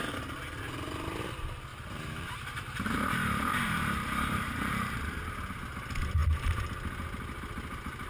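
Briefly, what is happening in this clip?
Trail motorcycle engine ticking over while waiting.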